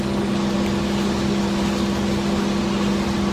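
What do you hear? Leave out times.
Swimming pool filter pump running with a steady hum.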